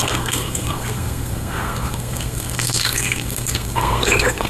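Close-up chewing and biting of a breaded fried chicken wing, with faint scattered wet mouth clicks and smacks.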